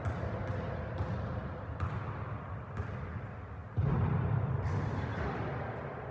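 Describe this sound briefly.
Basketballs bouncing on a hardwood gym floor, echoing through a large hall.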